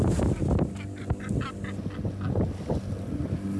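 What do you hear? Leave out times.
Fishing boat's engine running with a steady low drone, under waves splashing and slapping against the hull.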